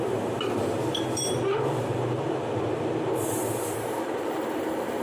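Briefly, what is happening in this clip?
Metal lathe running steadily while its cutting tool turns a spinning sprocket blank.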